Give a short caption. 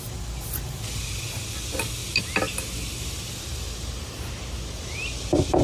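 Woodworking knocks.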